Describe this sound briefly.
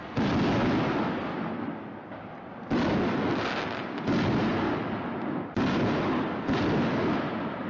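Detroiter 5-inch XL canister shells bursting in the air, one after another.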